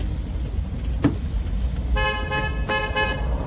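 Car horn honking twice, each honk a little over half a second, over a low vehicle rumble. There is one sharp knock a little over a second in, and all sound stops abruptly just before the end.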